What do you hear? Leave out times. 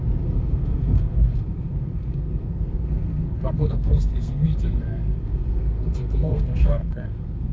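Steady low road and engine rumble heard inside a car's cabin while it drives in slow traffic, with a few faint clicks scattered through it.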